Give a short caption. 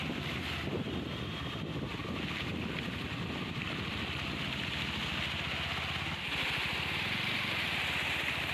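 Motorbike engine running steadily while riding, with wind on the microphone.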